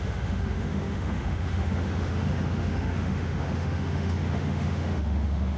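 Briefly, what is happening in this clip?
Long-tail boat's inboard engine running steadily under way: a loud, low drone whose tone changes abruptly a few times.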